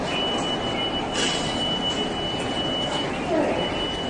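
Ambient noise of a station concourse open to the street, with a steady high-pitched tone that holds for about three seconds, breaks off briefly and comes back near the end.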